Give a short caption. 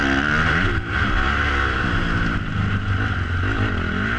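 Motocross bike engine heard from an onboard camera close to it, revving up and dropping back again and again as the rider works through the gears around the track.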